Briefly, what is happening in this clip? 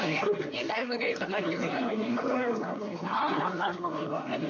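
Overlapping chatter of several people talking in a room, with voices throughout.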